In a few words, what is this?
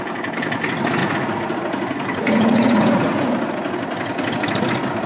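tractor engine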